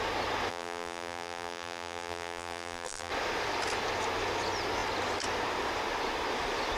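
Distant DD51 diesel locomotive hauling a train: a faint steady rumble under open-air noise. A few sharp clicks come through it, two close together about three seconds in.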